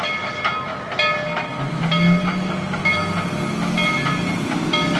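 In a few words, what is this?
steam locomotive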